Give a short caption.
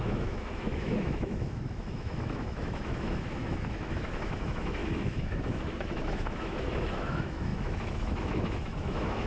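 Wind buffeting the microphone while riding a hardtail mountain bike down a dirt trail, mixed with the tyres rolling over packed dirt and leaf litter. The noise is steady and unbroken, heaviest in the low end.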